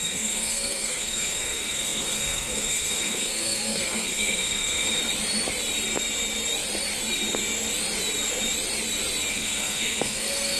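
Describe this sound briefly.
Small toy helicopter's electric motors and rotors whining steadily as it hovers.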